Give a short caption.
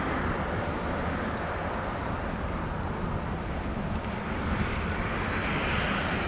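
Wind and road noise from riding a bicycle with an action camera, a steady rumble, with motor vehicle noise swelling and fading several times.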